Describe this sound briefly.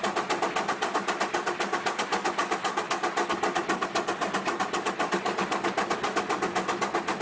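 Steam traction engine running with a rapid, even exhaust chuff.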